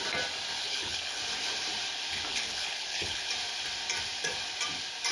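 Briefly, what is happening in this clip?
Diced carrots, onion and ginger sizzling in olive oil in a stainless steel saucepan as they are stirred with a metal utensil, with several sharp clicks of the utensil against the pot.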